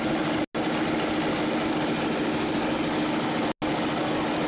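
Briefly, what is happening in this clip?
Amphibian jet's engine running steadily and driving its large air propeller: a loud, steady drone with a low hum.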